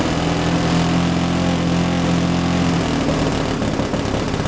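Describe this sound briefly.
Saito 100 four-stroke glow engine with a Keleo exhaust running steadily during break-in, its speed drifting up and down slightly a few times.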